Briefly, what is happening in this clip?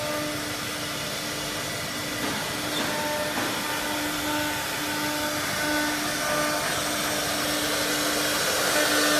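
STYLECNC S2-II nesting CNC router running, with a steady rush of spindle and dust-extraction noise. A hum and higher tones drop in and out as the machine moves.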